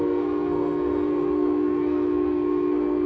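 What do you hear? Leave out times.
Trinity Railway Express commuter-train locomotive horn: a short blast.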